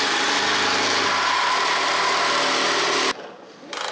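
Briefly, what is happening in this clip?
Cordless reciprocating saw cutting through a metal side plate: a short burst.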